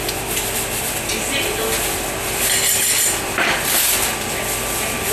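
Clinks and scrapes of a butcher's knife working through a pork carcass on a cutting table, with a sharp knock about three and a half seconds in.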